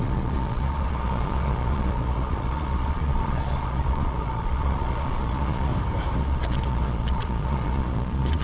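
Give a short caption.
Wind rushing over a bike-mounted camera's microphone, mixed with tyre noise on asphalt, from a road bike at about 30 mph, with a steady high whine through it.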